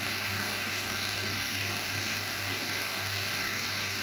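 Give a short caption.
Märklin 3048 HO-scale BR 01 model steam locomotive running steadily on a roller test stand: its electric motor and gears whir evenly while its driving wheels spin on the rollers, over a steady low hum.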